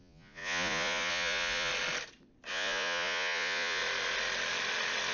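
Compact reciprocating saw cutting through a metal snowmobile bracket. It runs in two steady bursts, with a short pause about two seconds in.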